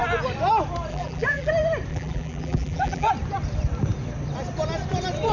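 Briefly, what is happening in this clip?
Short shouted calls from footballers across the pitch, one after another, with a few sharp knocks of the ball being kicked.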